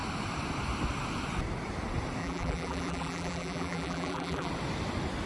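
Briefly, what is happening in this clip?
Ocean surf breaking and washing up a sandy beach: a steady, even wash of noise.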